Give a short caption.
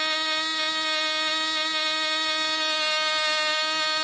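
Cox Tee Dee .049 single-cylinder two-stroke glow engine running flat out on 25% nitro, swinging a 5x3 APC propeller at about 19,500 rpm. It makes a steady, high-pitched scream.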